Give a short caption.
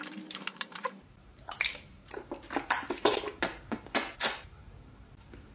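Close-up eating sounds of a person slurping and chewing saucy instant noodles.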